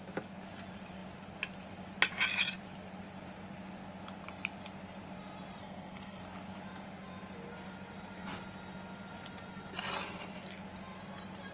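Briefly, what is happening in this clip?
Metal spoon and fork clinking and scraping against a plate now and then during eating.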